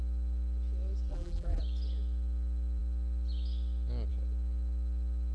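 Steady electrical mains hum, a low buzz with a ladder of even overtones, with a few faint high chirps now and then.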